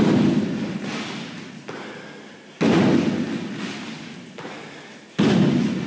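Box jumps onto a wooden plyo box: three hollow thuds as feet land on the box, about two and a half seconds apart, each dying away slowly.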